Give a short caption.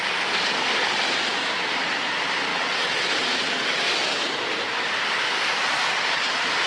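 A long freight train of lorries on low flat wagons rolling past close by. Its wheels on the rails make a steady rushing rumble that doesn't let up.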